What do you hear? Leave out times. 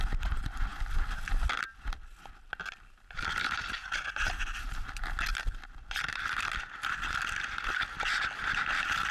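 Dry grass and brush scraping and rustling against a GoPro housing strapped to a Weimaraner as it runs through cover, with irregular knocks and bumps on the camera. The noise comes in loud stretches with a few brief lulls.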